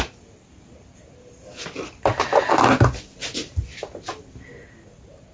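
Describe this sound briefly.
Scattered small clicks, taps and rustling from kitchen items being handled at a stand mixer's steel bowl.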